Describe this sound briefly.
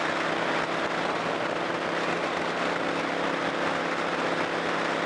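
A car being driven at road speed.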